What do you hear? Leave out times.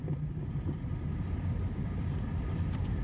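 Airliner cabin noise on landing: a loud, steady roar of engines and air.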